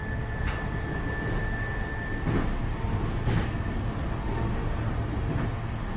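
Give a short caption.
Running noise of an E531-series electric train heard from inside motor car MoHa E531-3007: a steady rumble of wheels on rail with occasional clicks over rail joints.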